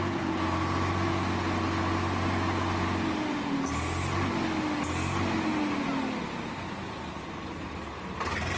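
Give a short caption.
Swaraj 855 FE tractor's diesel engine running and being revved, its note rising and falling several times as the throttle is opened and eased off.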